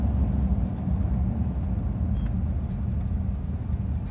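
A vehicle's engine idling, a steady low rumble.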